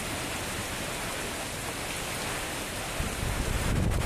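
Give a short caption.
Heavy wind-driven rain falling steadily as a dense, even hiss. It is broken by several short, deep rumbles.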